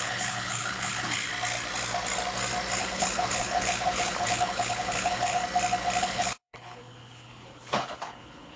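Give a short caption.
Electric refrigeration vacuum pump running steadily with a hum and a fast, even pulsing, pulling a vacuum on a Carrier air-conditioning system after a king-valve leak.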